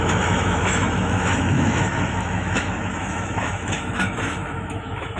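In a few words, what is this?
diesel locomotive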